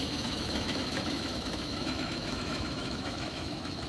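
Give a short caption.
Garden-scale model trains running on outdoor track, wheels and running gear rattling over the rails.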